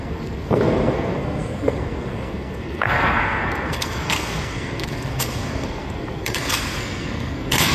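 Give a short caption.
Honor guard drill on a stone floor.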